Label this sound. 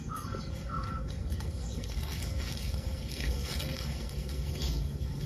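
bird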